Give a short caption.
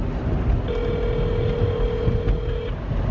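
Phone ringback tone heard over speakerphone.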